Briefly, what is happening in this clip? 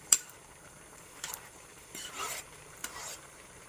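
Metal ladle stirring chopped greens in a metal wok over a wood-fired clay stove, with irregular sharp clinks and scrapes against the pan over a steady hiss from the cooking.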